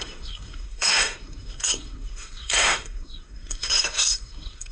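Objects being handled: a handful of short clinks and knocks, about a second apart, some with a brief ringing ring.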